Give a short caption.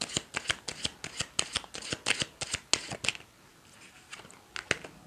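Playing cards being shuffled and handled by hand.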